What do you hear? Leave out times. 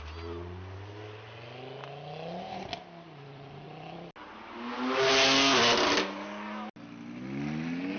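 Several performance cars accelerating hard away one after another, each engine revving up through the gears in rising sweeps that drop back at the gear changes.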